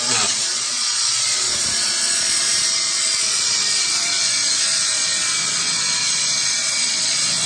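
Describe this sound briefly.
Grinder cutting through metal, its motor pitch sagging and recovering as the disc bites.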